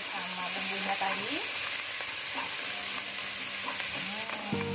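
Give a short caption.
Onion, chilies and garlic with mashed red fermented bean curd sizzling in oil in a nonstick wok, stirred and scraped with a wooden spatula.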